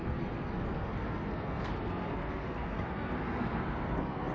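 City street ambience: a steady hum of road traffic.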